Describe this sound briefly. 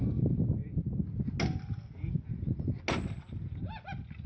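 Hammer blows on metal at the foot of a split boulder.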